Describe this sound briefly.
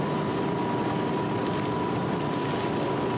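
Several small garden-tractor engines running as a line of garden tractors drives slowly past, a dense steady engine noise with a thin steady high-pitched tone over it.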